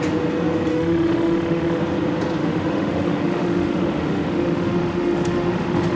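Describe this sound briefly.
NAW trolleybus under way, heard from inside: a steady electric whine of several held tones over road and body noise.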